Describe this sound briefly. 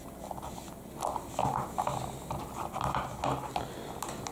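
Irregular small clicks and taps of plastic Lego parts being handled while a rubber tyre is worked onto a plastic wheel rim.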